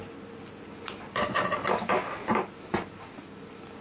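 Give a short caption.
Metal scissors.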